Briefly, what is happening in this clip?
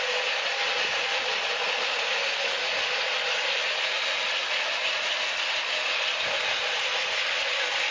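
Industrial electric meat grinder running under load, pushing meat out through its cutting plate with a steady grinding noise.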